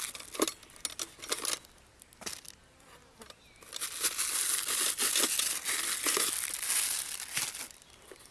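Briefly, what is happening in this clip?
A metal mess tin and the food packed in it being handled: the lid clip and lid knock and clink against the pot.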